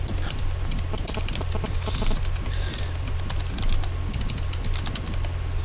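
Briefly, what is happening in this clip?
Computer keyboard typing: irregular runs of keystrokes clicking throughout, over a steady low hum.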